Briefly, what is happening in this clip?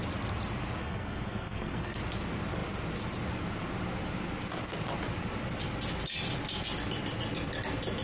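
A cat wand toy with a small bell jingling and clicking as cats bat and tug at it on a tiled floor.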